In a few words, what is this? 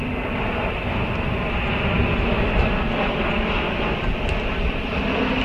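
aircraft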